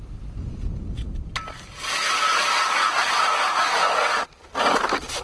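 Hand-cranked ice auger cutting into lake ice: a steady grinding scrape that starts about two seconds in, breaks off briefly near the end and starts again.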